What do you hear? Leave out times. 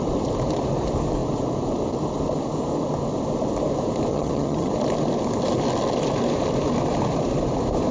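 Steady rain falling during a thunderstorm, a continuous even hiss.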